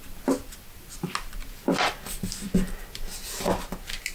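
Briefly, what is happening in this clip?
Cardstock being folded down and pressed flat by hand on a desk: scattered light rustles and taps of paper.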